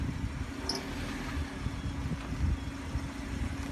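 Road and engine noise of a car in motion, a steady low rumble with a faint steady hum running through it.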